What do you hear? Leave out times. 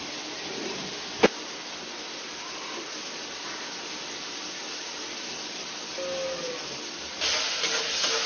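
Curry masala frying in a steel kadhai over a gas burner, a steady sizzle stirred with a metal spatula. The sizzling swells louder a few times.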